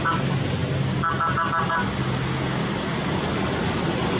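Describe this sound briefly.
A convoy of 4x4 off-road vehicles driving past on a gravel road, engines running steadily.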